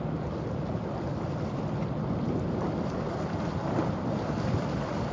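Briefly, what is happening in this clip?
Steady wind noise on the microphone over the low rush of water churned up by a passing bulk carrier's propeller.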